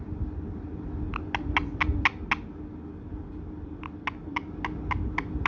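Quick, soft clicks in two short runs, about six near the start and about eight later, over a steady low hum.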